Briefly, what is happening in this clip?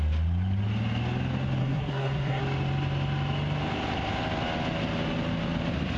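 Off-road 4x4's engine revving up under load as it crawls up a steep rock ledge.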